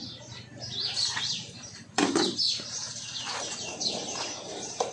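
Small birds chirping repeatedly in short, high, falling calls, with one sharp knock about two seconds in.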